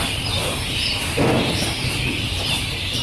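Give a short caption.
Many small birds chirping steadily.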